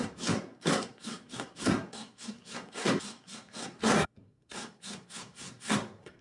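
Cordless drill/driver driving screws into a dishwasher's outer door panel: a quick run of short, sharp bursts, about two a second, that stops a little before the end.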